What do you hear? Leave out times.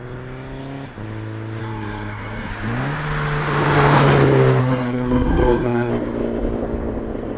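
Subaru BRZ's flat-four engine running through a Nameless Performance catback exhaust, accelerating through the gears, with the revs climbing and dropping back at each upshift.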